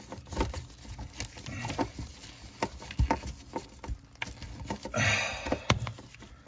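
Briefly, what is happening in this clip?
Screwdriver working the metal mounting clips under a kitchen sink.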